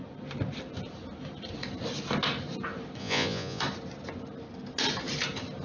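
Paper banknotes being handled: a run of sharp crinkles and taps, the loudest about four and a half seconds in.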